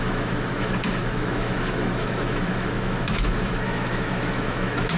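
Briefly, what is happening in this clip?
A steady low electrical hum from the air handler's wiring compartment.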